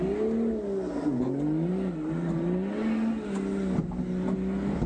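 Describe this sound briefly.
Off-road vehicle's engine revving, its pitch climbing and falling several times and holding steady for a while between.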